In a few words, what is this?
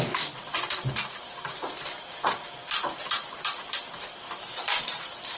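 electric screwdriver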